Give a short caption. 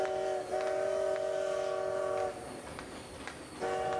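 Train whistle sounding a steady chord of several notes.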